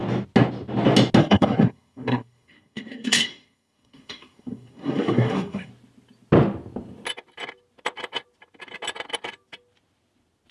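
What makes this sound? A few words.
blowtorch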